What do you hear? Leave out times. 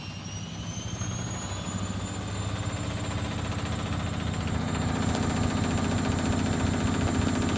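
Bendix BIW 103W washing machine on a spin-only cycle with an unbalanced load.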